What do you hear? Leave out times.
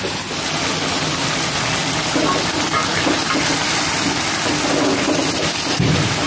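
Chicken feet in a thick chilli sauce sizzling in an aluminium wok while a metal spatula stirs and scrapes through them.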